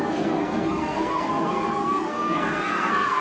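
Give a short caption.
Emergency-vehicle sirens played as part of an earthquake ride's effects, over a steady rumble.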